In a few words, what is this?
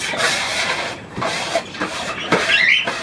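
hand brush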